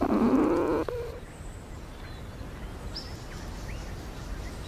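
Outdoor ambience with a few faint, short bird chirps. A louder noise fills roughly the first second and then drops away.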